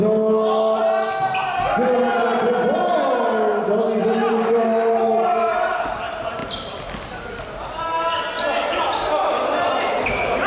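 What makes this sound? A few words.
basketball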